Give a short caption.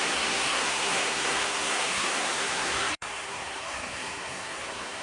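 Mountain stream cascading over rock ledges.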